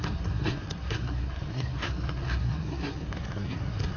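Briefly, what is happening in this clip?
Close-miked eating sounds.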